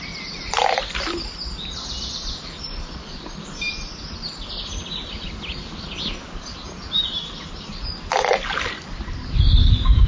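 Small birds chirping and singing over quiet outdoor ambience. There are two short, louder sharp sounds, one about half a second in and one near the end, and a brief low rumble just after the second.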